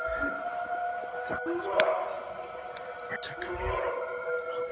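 Howl-like calls of an unidentified animal: short rising wails about one and a half and three and a half seconds in, then one long held howl near the end. They are voices that don't really sound human and sound more like a Bigfoot. A steady hum of several tones runs underneath.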